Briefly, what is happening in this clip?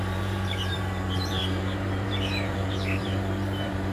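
Wild white-shouldered starling (jalak Hongkong) calling in short, irregular chirps and squawks. A steady low mechanical hum, like a motor running, sounds underneath throughout.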